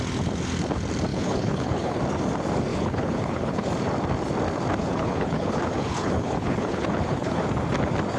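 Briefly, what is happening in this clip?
Hazara Express passenger train running, a steady loud rumble and rush of noise from the moving carriage.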